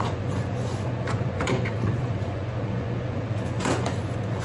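A cardboard box being handled and cut open with a box cutter: a few short knocks and scrapes, four or so in all, over a steady low hum.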